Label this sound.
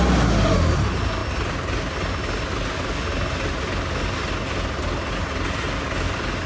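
forklift engine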